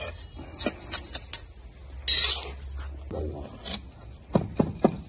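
Metal hand scoop scraping and shovelling gritty potting soil into a bonsai pot: a run of small clicks and grit rattles, with a louder hiss of sliding soil a little before the middle and a few sharper knocks later on.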